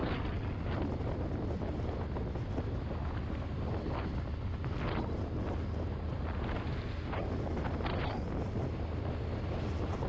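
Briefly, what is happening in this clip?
Heavy wind buffeting on the microphone of a moving vehicle, surging in gusts over a steady low drone.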